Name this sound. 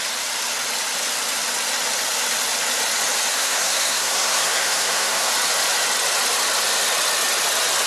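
engine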